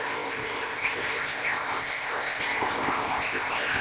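Steady rain falling, a constant even hiss with no break.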